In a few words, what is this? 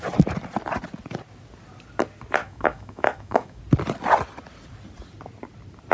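pop-it toy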